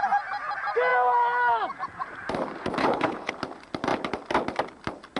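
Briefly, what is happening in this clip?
A flock of geese honking overhead in a dense chorus.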